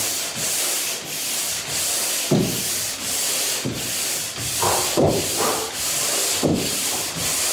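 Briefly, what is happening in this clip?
Drywall pole sander scraping back and forth across a wall in repeated strokes, with occasional short squeaks.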